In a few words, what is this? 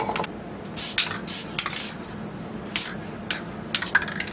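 spray can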